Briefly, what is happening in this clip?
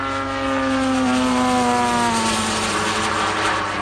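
Radio-control racer plane with a gas engine and propeller plus a JetCat 80 turbine flying past overhead. The engine's buzz grows louder and drops in pitch as it passes.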